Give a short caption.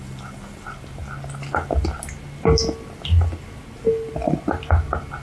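Wooden spoon stirring in a glass mixing bowl, knocking and clinking against the glass at an irregular pace, about a dozen taps, some leaving a brief ringing tone from the bowl. The bowl holds warm milk with yeast being mixed in.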